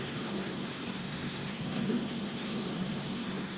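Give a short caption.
Lawn sprinkler head spraying with a steady hiss, the water splashing against a pug's face as it pushes its head into the jet. A few faint ticks.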